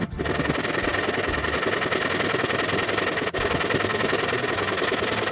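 Water of a pondless waterfall running, a steady rushing and splashing noise that breaks off briefly twice.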